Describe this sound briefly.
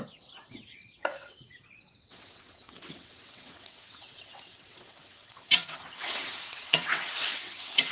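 Knife cutting potatoes on a wooden board.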